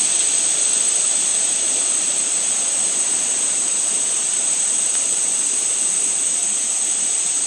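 Steady high-pitched drone of an insect chorus in woodland, over a faint even hiss.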